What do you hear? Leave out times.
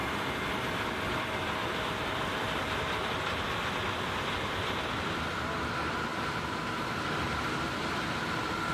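John Deere combine harvesting corn: engine and threshing machinery running steadily as the corn header takes in the standing stalks.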